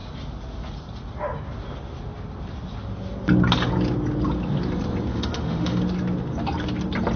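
Antifreeze draining from the Ford E350's radiator drain valve through a tube into a plastic jug, trickling and dripping into the rising coolant. It gets louder about three and a half seconds in, with a fuller run of splashing and drips.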